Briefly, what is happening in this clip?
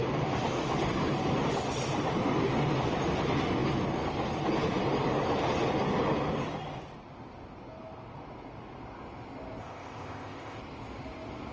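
A train running past on curved track, with steel wheels squealing high and clattering over the rail joints.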